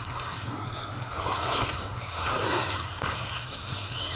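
Water sloshing and splashing as a person wades out of a shallow weedy pond onto the bank, with one sharp click a little over three seconds in.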